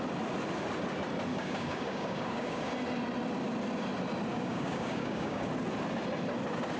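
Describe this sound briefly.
Freight train of covered grain hopper cars rolling past at close range: a loud, steady clatter of steel wheels over the rail joints, with a steady droning tone underneath.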